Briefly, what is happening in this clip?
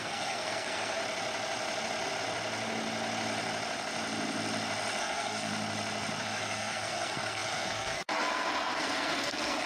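1977 International 986 tractor's six-cylinder diesel engine running steadily as the tractor is driven slowly.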